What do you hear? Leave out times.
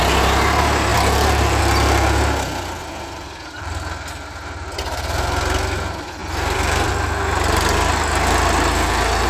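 Sonalika DI 745 Sikander tractor's three-cylinder diesel engine running under load as it drags a rear levelling blade through loose soil.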